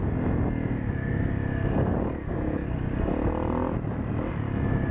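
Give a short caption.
Honda CRF250L's single-cylinder four-stroke engine running under way on dirt, its pitch rising and falling as the throttle is opened and rolled off, with a steady rush of wind over the helmet-mounted camera.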